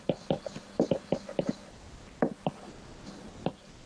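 A stylus tip tapping and clicking on a tablet's glass screen during handwriting: about ten short, sharp, irregular clicks in small clusters, with pauses between them.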